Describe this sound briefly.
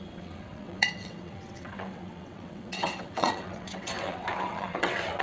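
A spoon stirring and scraping inside an aluminium pot of milk thickened with custard powder.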